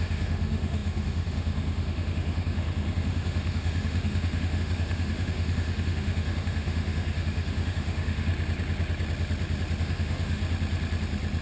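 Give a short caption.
Sportbike engine idling steadily while the motorcycle stands still.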